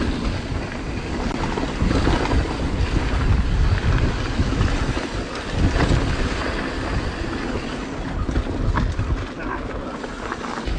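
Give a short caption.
Downhill mountain bike riding fast over a rocky dirt trail: a continuous rumble of knobby tyres on loose stones and roots, with the bike rattling and wind buffeting the action camera's microphone.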